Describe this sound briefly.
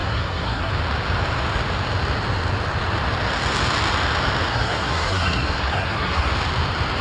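RS-25 liquid-hydrogen/liquid-oxygen rocket engine firing steadily, well into a long hot-fire test: a constant, even rushing noise with a deep low rumble underneath.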